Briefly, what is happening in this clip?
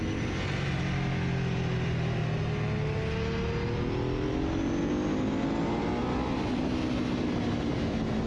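Sport motorcycle engine at track speed, heard from on board the bike under heavy wind rush on the microphone. The engine pitch climbs and falls again and again as the bike accelerates out of and slows into the corners.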